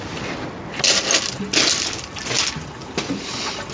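Light metallic clinks and scrapes of a spanner working on the radiator mounting bolts in a van's engine bay, a handful of short sharp knocks between about one and three seconds in.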